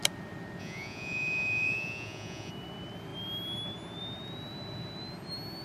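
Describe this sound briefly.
Piezo disc element sounding a pure whistle as it is driven by a function generator's sine wave.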